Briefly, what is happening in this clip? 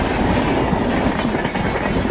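An Indian Railways passenger train hauled by a WAP-7 electric locomotive passes at speed.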